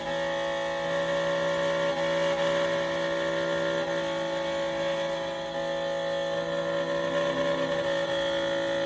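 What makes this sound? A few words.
key cutting machine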